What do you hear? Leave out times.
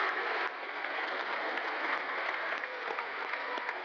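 Large football crowd applauding in a stadium: dense, steady clapping with scattered voices mixed in.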